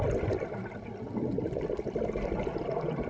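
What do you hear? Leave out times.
Scuba diver breathing through a regulator underwater.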